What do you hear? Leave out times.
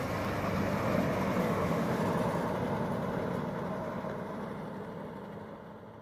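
1970 Ford F-250 pickup driving past.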